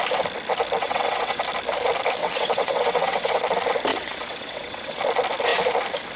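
Baby doorway jumper rattling and clicking as the baby moves in it: a dense, steady run of small clicks, easing a little past the middle.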